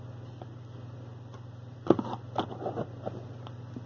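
A quiet pause over a faint steady hum, then from about two seconds in a run of light clicks and rustles: hands handling jewelry and its display on the table.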